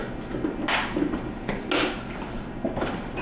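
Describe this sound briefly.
Kitchen handling noises.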